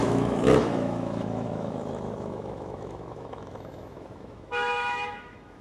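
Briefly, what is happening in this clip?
Road traffic.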